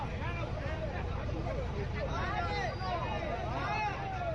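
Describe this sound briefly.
Several voices calling out over one another, a crowd's hubbub, over a steady low rumble.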